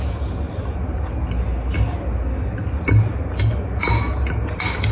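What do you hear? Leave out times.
A metal fork clinking and scraping against a glass bowl of thukpa noodle soup, in scattered sharp clicks.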